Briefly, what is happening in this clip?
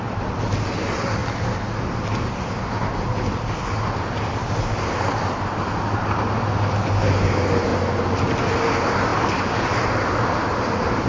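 Steady low engine drone of a passing motorised inland cargo barge, over the rush of its bow wave and wind buffeting the microphone.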